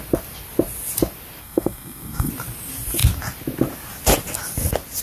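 Fingers squeezing, poking and crumbling kinetic sand: faint, irregular soft ticks and crackles, with a couple of sharper clicks near the middle.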